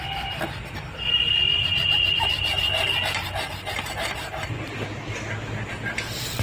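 Hand hacksaw cutting through a plastic PVC water pipe, quick back-and-forth rasping strokes. A high thin ringing rides over the strokes in the loudest stretch, from about one to three seconds in, and the sawing stops abruptly near the end.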